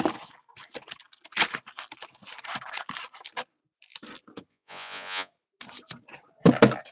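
Cardboard trading-card hobby box being opened and its foil card packs pulled out and stacked: irregular scraping, rustling and light clicks, with a louder thump about six and a half seconds in.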